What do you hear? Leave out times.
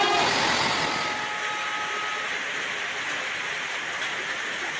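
Vande Bharat Express horn sounding over a steady rushing noise.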